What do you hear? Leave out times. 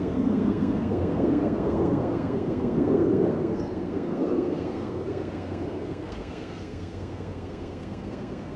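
Mirage 2000 fighter jet passing low overhead, the rushing noise of its single turbofan engine.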